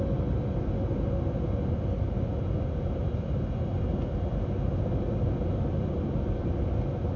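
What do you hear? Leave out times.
Steady low rumble of a jet airliner's engines at low ground power during taxi, heard inside the passenger cabin, with a steady hum over it.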